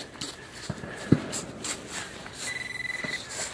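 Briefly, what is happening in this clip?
Hand digger scraping and poking into a plug of soft, wet clay soil.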